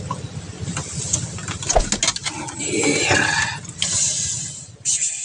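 Handling noise close to the microphone: one sharp click about one and a half seconds in, then a few quicker clicks and some rustling.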